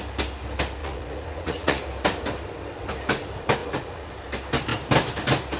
Al Bab Al Gadid WA Mansha, Qism Moharram Bek, Alexandria Governorate, Égypte - Départ intérieur train